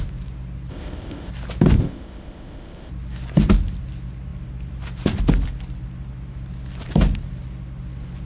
Foley recording of impacts on grass and/or leaves.